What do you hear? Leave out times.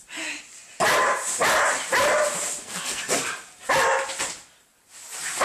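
Small dog barking in short volleys of a few barks each.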